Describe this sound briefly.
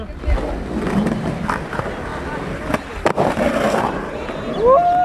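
Skateboard wheels rolling over a concrete skate bowl.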